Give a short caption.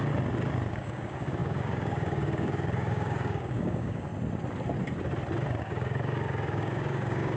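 Small motorcycle engine running as the bike rides along a road, with steady road and wind noise.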